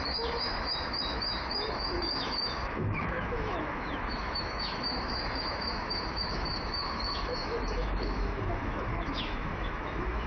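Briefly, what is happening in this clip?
Ducklings peeping in long runs of rapid, high chirps, over a steady background hum.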